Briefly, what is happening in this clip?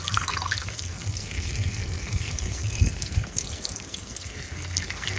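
Water spraying from a garden hose nozzle into an enamel pot while rice is rubbed and rinsed by hand.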